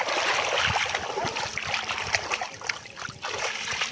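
Shallow muddy water sloshing and splashing, with a string of small splashes and squelches as feet wade and hands dig through mud.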